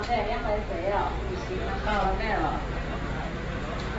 康定路, Taipei City, Taiwan - Flea Market
31 October 2012, 19:41